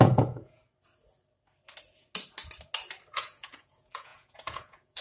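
A single dull knock just after the start, then after a pause a run of irregular light clicks and knocks as the electric blender is set up for blending: its jar, lid and power cord handled.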